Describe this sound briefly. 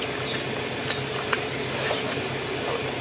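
Close-miked eating sounds: wet squelching of rice and pork curry worked by hand, with chewing and lip smacks. Scattered small clicks run through it.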